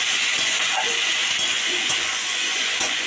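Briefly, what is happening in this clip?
Chopped vegetables sizzling in oil in a metal kadai while a steel spatula stirs them, with a steady hiss and scattered scrapes and knocks of the spatula against the pan.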